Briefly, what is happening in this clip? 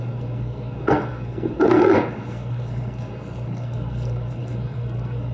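A hand pushing herb butter under raw turkey skin.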